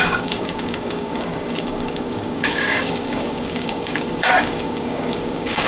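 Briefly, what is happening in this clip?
Ramen noodle patties frying in a nonstick skillet with a steady sizzle. Metal tongs and a slotted spatula scrape and tap against the pan at irregular moments as stray noodles are trimmed off and pushed around.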